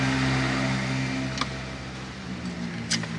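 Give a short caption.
Metal hand tools clicking and clinking against a scooter's starter motor as a T-handle wrench is worked on its mounting bolts.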